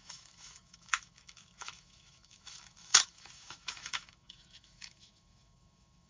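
Small metal cutting dies and watercolour paper being handled on a craft desk: several short sharp clicks, the loudest about two and a half seconds in, with light paper rustling.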